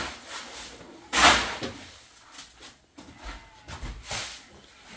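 Short scraping sounds, the loudest about one and a half seconds in, with softer rubs and knocks between them.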